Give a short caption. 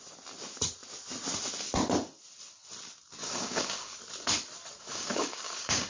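Air-filled plastic packing bags being crushed by hand and popping.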